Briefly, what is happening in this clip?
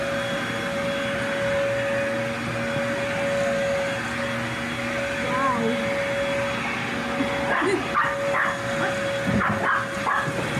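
A small dog barks repeatedly in short bursts of several quick barks, with pauses between, at a running vacuum cleaner whose motor hums steadily.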